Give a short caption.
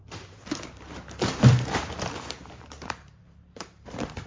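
Plastic grocery packaging crinkling and rustling as items are lifted out of a large shopping bag and set down on a wooden counter, with irregular thunks as packs and containers are put down.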